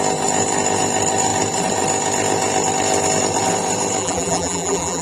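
CNC lathe cutting: the tool, fed by hand with the handwheel, working into the spinning workpiece, a steady buzzing with a thin high whine that falls away at the end as the feed stops.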